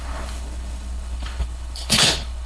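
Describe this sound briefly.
Quilting ruler and cutter handled on a cutting mat while a quilt block is trimmed.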